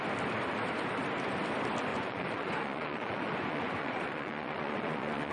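Steady rushing of flowing river water around the kayaks, an even, unbroken noise.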